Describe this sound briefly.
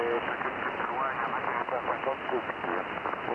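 A French-speaking voice coming from a Yaesu HF transceiver's loudspeaker: amateur radio voice on the 40-metre band, narrow-sounding and overlaid with steady band noise and hiss.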